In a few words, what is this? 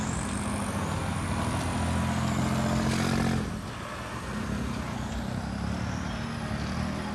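tractor engine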